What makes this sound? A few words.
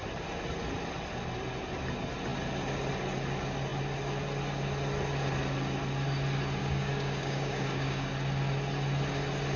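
engine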